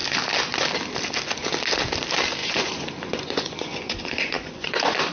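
Thin plastic wrap and a papery label sleeve crinkling as fingers peel them off a small plastic pumpkin-shaped toy box, in irregular crackles with a few louder bursts, the loudest about four and a half seconds in.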